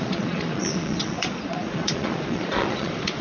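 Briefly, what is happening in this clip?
Fishing gear being handled on a dock: a few sharp clicks and knocks.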